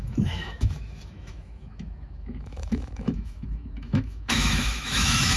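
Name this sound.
cordless drill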